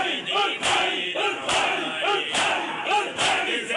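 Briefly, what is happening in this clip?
A crowd of men performing matam, striking their bare chests with open hands in a steady rhythm of sharp slaps, while many male voices shout together.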